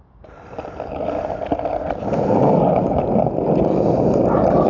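Skateboard wheels rolling on rough asphalt, starting about half a second in and growing louder over the next two seconds, then holding steady.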